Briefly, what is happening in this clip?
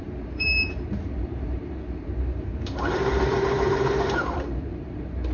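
Computerized embroidery machine beeping at touch-panel button presses, with clicks, and its frame-drive motors whirring in rising spurts as the embroidery frame moves. In between comes a steady high hum from the drive. The machine is being run to check a fault in which its stitch spacing has gone wrong.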